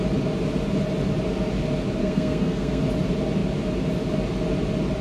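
Steady background hum and hiss with a faint constant tone, unchanging throughout.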